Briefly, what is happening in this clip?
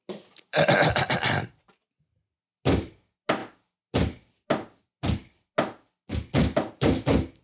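A hand thumping on a tabletop to keep time as a makeshift beat for an a cappella freestyle. There are two thumps, a pause.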